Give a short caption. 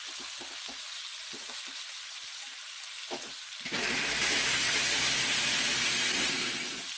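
Rice and vermicelli noodles sizzling as they brown in hot beef shortening in a stainless steel pan, stirred and scraped with a slotted metal spatula.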